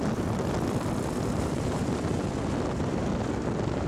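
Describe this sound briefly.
Steady rush of tyres and wind from a vehicle travelling at motorway speed on a wet road, with the low engine drone of cruiser motorcycles riding alongside.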